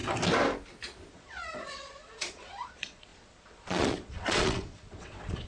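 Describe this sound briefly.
A run of light clicks.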